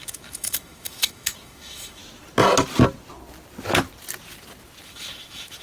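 Scissors snipping: a few light clicks, then several quick cuts about two seconds in and one sharp snip about a second later.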